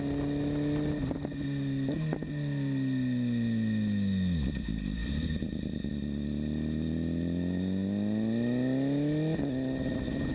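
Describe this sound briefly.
BMW S1000RR sportbike's inline-four engine through an SC-Project exhaust. The revs fall away as the bike slows into corners and climb again as it accelerates out, several times over, with sudden steps in pitch at the gear changes.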